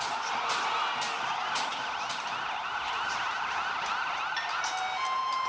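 Police vehicle siren sounding continuously over street noise, with sharp cracks every half second or so. Near the end the siren settles into steady tones.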